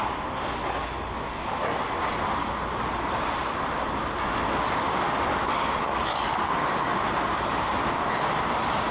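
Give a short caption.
Ice hockey play heard from the goal: a steady scraping of skate blades on the ice, broken by many sharp clacks of sticks and puck.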